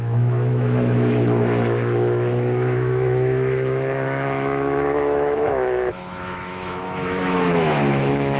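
Racing sidecar outfit engines running hard past the viewer. The engine note holds high and steady, then climbs. It cuts off abruptly about six seconds in, replaced by another outfit's note that rises and then drops as it goes by.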